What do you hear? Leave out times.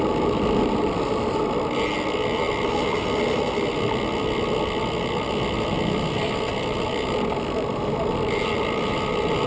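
Road rumble and handlebar vibration of a road bicycle rolling over asphalt, picked up by a GoPro mounted on the handlebar, with some wind on the microphone. The sound is loud and continuous, and a higher hiss comes and goes a few times.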